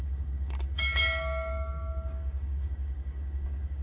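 A sharp metallic strike about a second in that rings on like a small bell for about a second and a half, just after a couple of quick clicks. A steady low hum runs underneath.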